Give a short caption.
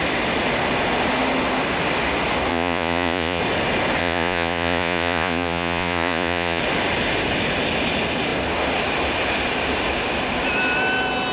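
Zip-line trolley running fast along a steel cable, with wind rushing over a helmet-mounted camera: a loud, steady rolling rush with a low hum underneath.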